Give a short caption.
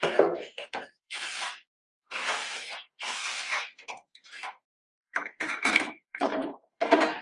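Close-up handling sounds: a plastic nursery pot knocked and scraped into a ceramic planter with leaves rustling.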